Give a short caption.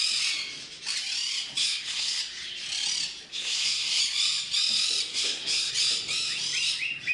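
A roomful of caged birds, parakeets and other parrots among them, chattering and chirping all at once: a dense, unbroken high-pitched twittering with scattered squawks.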